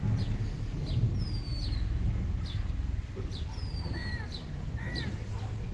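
Birds calling: a clear falling whistle about every two seconds, with short sharp chirps between and two lower arched notes a little past the middle, over a low rumble.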